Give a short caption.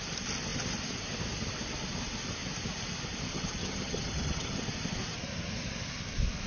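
Wood fire crackling and hissing under a large lidded cooking pot, with many sharp pops.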